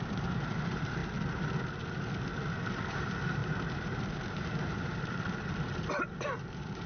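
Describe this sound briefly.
Steady hum and rush of a car on the move, engine, tyre and wind noise heard from inside the cabin.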